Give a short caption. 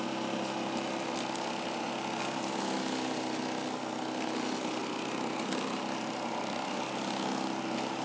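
Earthwise 24-volt electric lawnmower's motor and blade running steadily with a humming whine while cutting grass, powered from an 18-volt mains transformer instead of its battery.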